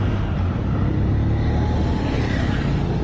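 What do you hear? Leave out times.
Motorcycle engine running steadily at riding speed, with wind and road noise.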